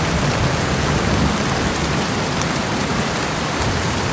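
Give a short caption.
Rainstorm: steady rain, with thunder.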